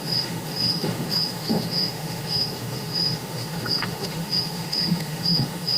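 A cricket chirping in a steady rhythm, short high chirps about two a second, over a low steady hum. There is a faint click about three and a half seconds in.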